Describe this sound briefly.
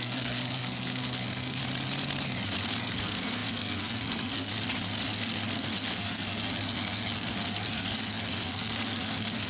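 Supercharged engine of an Unlimited-class pulling tractor idling very loudly right beside the microphone, held steady before the pull.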